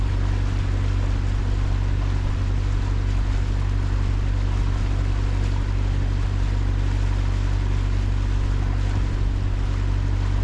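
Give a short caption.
Water taxi's engine running at a steady cruise, a constant low hum with steady overtones, heard from on board.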